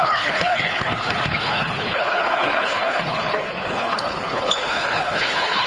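A futsal ball being kicked and bouncing on the hard court of an indoor sports hall, under continual shouting from children and spectators.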